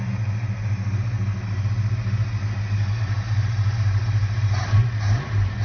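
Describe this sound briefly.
Buick 455 V8 with big-port heads, an Edelbrock Performer intake and a large Crower cam, idling steadily through its exhaust.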